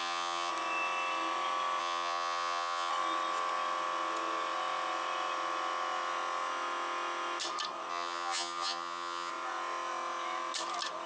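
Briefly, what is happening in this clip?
Nitrous-system fuel solenoid being tested after an overhaul.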